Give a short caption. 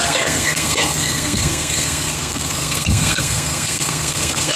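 Fried catfish sizzling in hot oil and chili paste in a large metal wok, with a slotted metal spatula stirring and scraping against the pan in irregular strokes.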